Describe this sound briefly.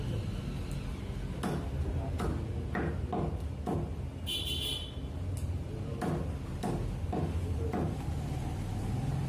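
A butcher's cleaver chops through whole chickens on a chopping block: about ten sharp, irregular chops, some in quick pairs.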